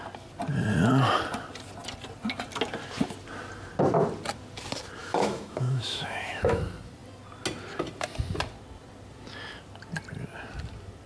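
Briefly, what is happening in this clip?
Mumbled, half-whispered words, with a few sharp clicks and knocks from containers and lids being handled and set down on a workbench.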